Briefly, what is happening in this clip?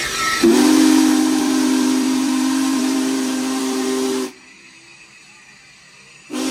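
Union Pacific Big Boy No. 4014 steam locomotive's whistle sounding a chord of several tones with a loud hiss of steam.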